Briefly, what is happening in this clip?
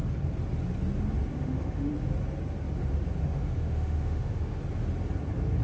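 Inside a moving 2007 MCI D4500CL diesel coach bus: the steady low rumble of the engine and drivetrain.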